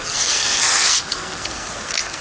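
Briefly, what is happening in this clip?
Dave Mize Cumberland Plateau Bushlore knife slicing through a hand-held sheet of paper in a paper cutting test of its edge.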